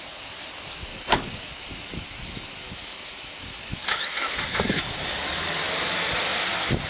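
A car engine starting and running, with a few sharp knocks and clunks; a steady low running hum settles in about halfway through.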